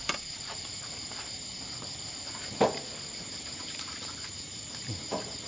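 Steady, high-pitched chorus of insects such as crickets, with a few scattered light clicks and a brief knock about two and a half seconds in.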